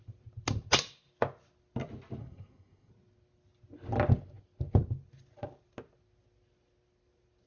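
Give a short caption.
Handling of a Rivet King RK-50SP rivnut tool: a series of irregular thunks and knocks as its heavy cylindrical body is moved about, stood on the wooden bench and picked up again.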